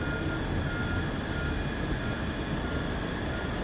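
Jet airliner engines running with a steady roar and several steady high whining tones, neither rising nor falling.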